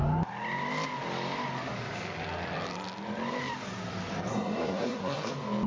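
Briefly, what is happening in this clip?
Twin-turbo LS V8 of a Nissan 350Z drift car revving up and down, heard from inside the cabin.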